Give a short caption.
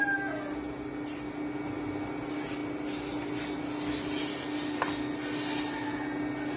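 A hand-held power tool runs steadily with a hum throughout.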